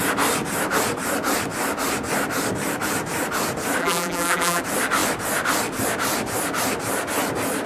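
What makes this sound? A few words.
sanding block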